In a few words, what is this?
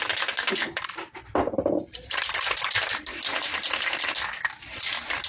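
spray paint can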